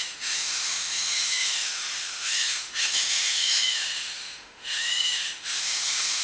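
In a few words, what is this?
electric motor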